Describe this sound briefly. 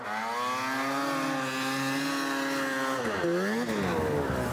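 Snowmobile engine running at high revs while the sled ploughs through deep powder.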